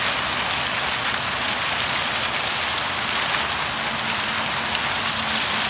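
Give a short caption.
Plaza fountain jets splashing steadily into a stone pool, an even hiss of falling water.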